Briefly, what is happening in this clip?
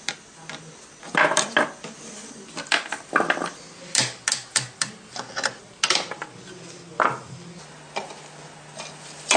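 Metal parts of an airsoft gun being handled and taken apart by hand: scattered clicks, clinks and short scrapes of metal on metal.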